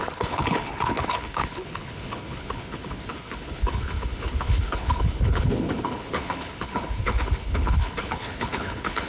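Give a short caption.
Hooves of a Missouri Fox Trotter gelding clip-clopping on a paved lane under a rider, a quick run of sharp hoof strikes.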